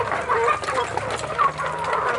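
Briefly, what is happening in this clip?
A flock of free-range chickens clucking and calling as they feed.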